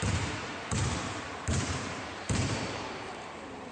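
Basketball bouncing on a wooden gym floor: four dribbles about three-quarters of a second apart, each echoing in the hall, then the bouncing stops.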